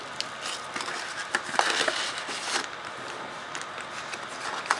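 Paper and cardstock rustling, with light taps and clicks, as a bundle of small cardstock punch-outs is handled and slid into a paper envelope pocket; the rustle is loudest about one and a half seconds in.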